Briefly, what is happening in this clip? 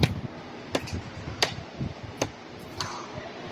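Badminton rackets striking a shuttlecock in a rally.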